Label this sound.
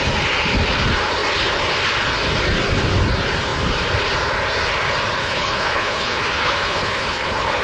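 jet engine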